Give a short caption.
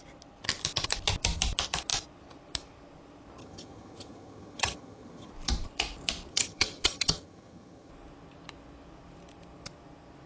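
Small laser-cut plywood model parts clicking and snapping between the fingers.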